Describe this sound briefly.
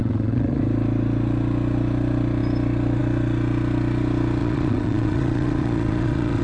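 Single-cylinder dirt bike engine running steadily while riding.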